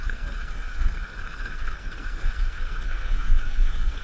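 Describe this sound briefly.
Wind and movement rumbling on the microphone of a camera carried low outdoors, under a steady high-pitched drone.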